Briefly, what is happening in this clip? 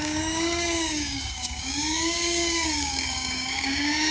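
Electric ducted fan of a Sapac EF2000 Eurofighter RC foam jet whining in flight.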